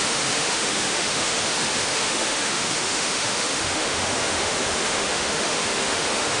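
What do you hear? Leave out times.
Rushing water of a creek running high, pouring over small cascades and rock ledges.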